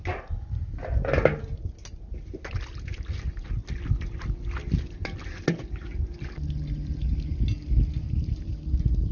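Water running from a garden hose and splashing in a shallow stainless-steel tray as a hand swishes through it, with a few knocks and clinks, the loudest about a second in.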